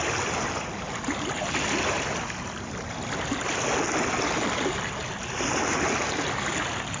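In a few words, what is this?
water waves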